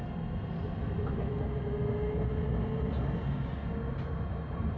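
Passenger train running slowly along a station platform, heard from inside the carriage: a steady low rumble with a short, steady whine about two seconds in.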